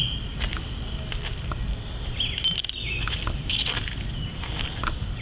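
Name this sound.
bird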